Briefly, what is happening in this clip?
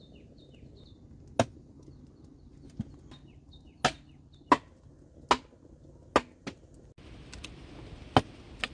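Machete blade chopping into green bamboo, with sharp single strikes.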